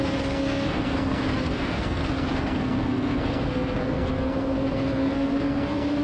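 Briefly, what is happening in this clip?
Sport bike engine at a steady cruise, heard from the rider's seat under heavy wind rush.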